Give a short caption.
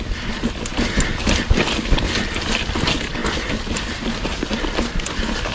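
Mongoose Ledge X1 full-suspension mountain bike rolling over a rocky dirt trail: tyres crunching over stones and the bike rattling, with frequent short clicks and knocks over a steady low rumble.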